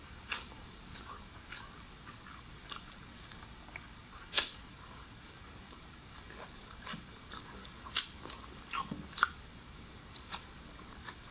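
Close-miked mouth sounds of someone eating roast chicken with rice by hand: soft chewing with scattered short wet clicks and smacks, the loudest about four and a half seconds in and a cluster of them later on.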